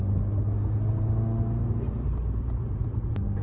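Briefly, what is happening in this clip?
Subaru WRX's turbocharged flat-four heard from inside the cabin while driving, under a steady low road rumble. The engine pitch climbs and falls several times as the car is taken through the gears of its manual gearbox.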